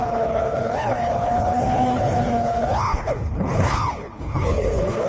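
FPV quadcopter's brushless motors and propellers whining, the motors run by a KISS Ultra flight controller set to 90% motor braking. The pitch holds fairly steady, then sweeps sharply up and down several times with throttle punches, over wind rush on the onboard microphone.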